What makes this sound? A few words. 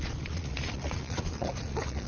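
chicken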